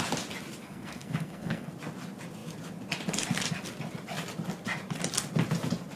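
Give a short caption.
A dog's quick breathy panting and scuffling while play-fighting with a cat, heard as a string of short bursts.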